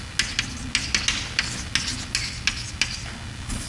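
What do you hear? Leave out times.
Chalk writing on a blackboard.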